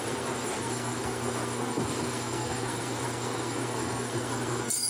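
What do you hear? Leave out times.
Steady mechanical hum of a running appliance.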